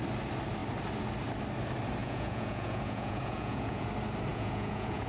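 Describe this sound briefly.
New Holland TC56 combine harvester running steadily while harvesting, its engine and threshing machinery giving a constant loud noise with a steady low hum.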